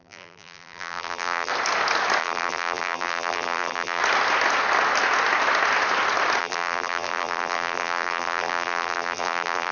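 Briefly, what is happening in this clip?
Audience applauding.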